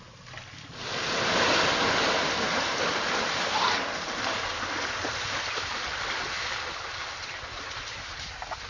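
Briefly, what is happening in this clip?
A herd of African elephants wading and splashing through a shallow waterhole.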